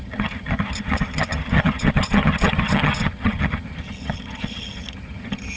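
Scuffs and knocks of a person stepping and shifting on shoreline rocks, a dense run of them over the first four seconds, then quieter.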